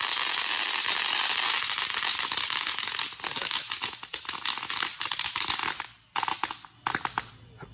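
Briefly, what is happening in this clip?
Ground fountain firework spraying sparks: a hiss that builds.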